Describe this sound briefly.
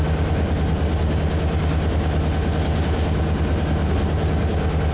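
Diesel locomotive's engine running steadily with a low, even drone, heard from inside its cab with the side window open. A faint thin whine joins in during the later part.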